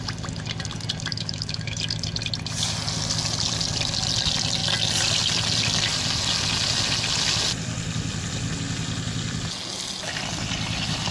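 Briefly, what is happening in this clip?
Fish pieces frying in hot oil in a small metal karahi, sizzling, while a slotted spoon turns them.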